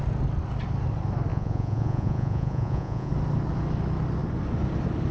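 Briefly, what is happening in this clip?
Motorcycle engine running steadily while riding at road speed, with wind and road noise over it.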